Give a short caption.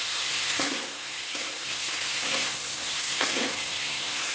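Pork belly pieces sizzling in hot oil in an electric pan on medium heat, the fat rendering out. A metal spatula stirs them, scraping and knocking against the pan now and then.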